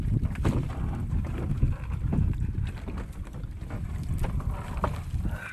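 Wind buffeting the microphone on an open wooden fishing boat at sea, a heavy uneven rumble, with a few sharp knocks from the pole and net gear being handled.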